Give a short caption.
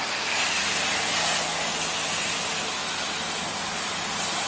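Pressure washer spraying water onto a muddy car body: a steady hiss over a steady motor hum.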